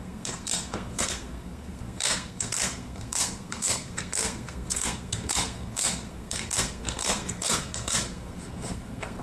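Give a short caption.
Dust-removal sticker dabbed again and again onto an iPhone's glass screen.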